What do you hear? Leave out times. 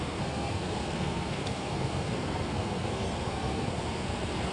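Water pouring over a low concrete weir and churning in the pool below, making a steady rushing noise.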